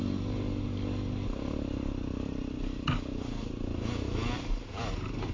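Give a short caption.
Enduro dirt bike engine revving up and down while riding, with scattered knocks and clatter.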